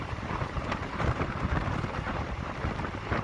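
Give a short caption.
Passenger train running along the track, heard from an open carriage window: a steady rush of wind and wheel-on-rail noise.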